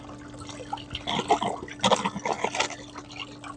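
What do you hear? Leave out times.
Water spraying and splashing inside a Goldbox gold concentrator as its jets swirl wet black sand under the clear cover, over a steady low hum from the pump.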